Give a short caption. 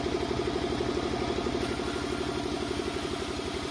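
Sawmill band saw running with a steady, loud mechanical drone as timber is fed through the blade.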